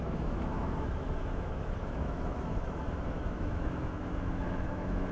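Motorcycle on the move: engine running steadily under a constant low rush of wind over the rider's camera microphone.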